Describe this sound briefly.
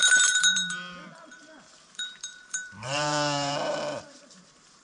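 Bells worn by a flock of sheep jingling steadily.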